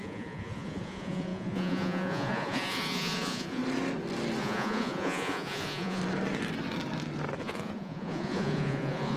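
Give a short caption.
A pack of drift cars running in a long tandem train: many engines revving up and down over one another, with tyres squealing and scrubbing.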